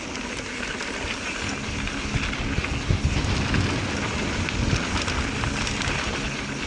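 Mountain bike rolling down a rocky trail: tyres rumbling over rock with frequent small knocks and rattles, and wind buffeting the microphone.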